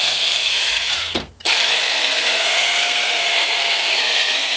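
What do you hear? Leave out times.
Corded electric drill with a long quarter-inch bit boring a deep hole into a block of ash wood, running loud and steady under load.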